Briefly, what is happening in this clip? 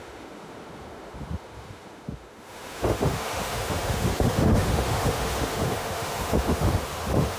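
Wind buffeting the microphone in strong, irregular gusts over the steady wash of surf breaking on a beach.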